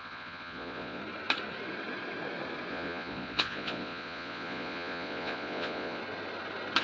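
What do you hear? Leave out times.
Wind rush on the microphone over the 2003 Aprilia Tuono's 998 cc V-twin, with a scatter of sharp exhaust pops, the bike backfiring as it slows into a roundabout.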